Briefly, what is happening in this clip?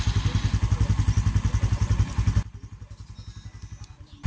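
Honda XRM 125 Fi's single-cylinder four-stroke engine remote-started by its alarm.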